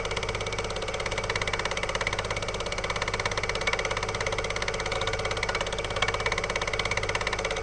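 Film projector running: a rapid, steady mechanical clatter with a constant whir.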